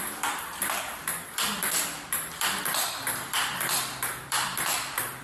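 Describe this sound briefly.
Celluloid-plastic table tennis ball in a steady rally, hit by rubber-faced bats and bouncing on the table.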